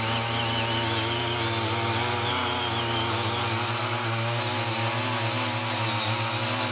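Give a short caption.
Small engine of a CY50 walk-behind garden tiller running continuously under load, its pitch wavering slightly as the rotary tines till and weed the soil.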